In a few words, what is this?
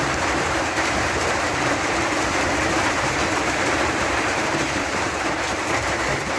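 rain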